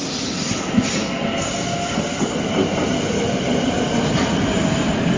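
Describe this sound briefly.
NS Sprinter electric multiple unit pulling away from a platform.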